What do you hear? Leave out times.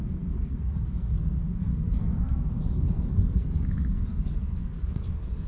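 Outdoor trail ambience: wind rumbling on the microphone under a steady, high, rapid chirping, with a few faint short bird calls.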